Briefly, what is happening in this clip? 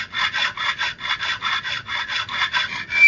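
A hand file rasping in steady back-and-forth strokes on a steel knife blade clamped in a vise.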